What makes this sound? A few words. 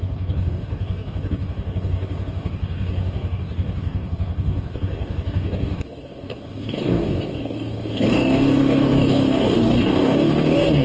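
ATV engine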